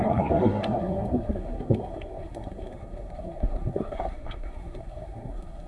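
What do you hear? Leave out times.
Underwater camera audio: a dense, muffled rush of water with a low rumble and many fine crackles.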